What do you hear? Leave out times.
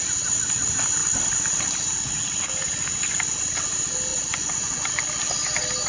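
Insects chirring steadily in the background, one high unbroken tone, over a faint outdoor hush.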